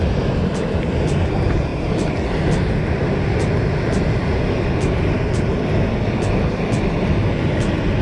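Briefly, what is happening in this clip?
Waterfall: a steady, loud rush of falling water with no change.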